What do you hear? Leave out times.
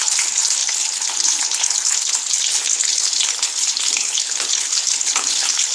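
Breaded egg chops deep-frying in a pan of hot oil on a low flame: a steady sizzle with dense fine crackling. A metal spatula turning them gives a few light scrapes and knocks.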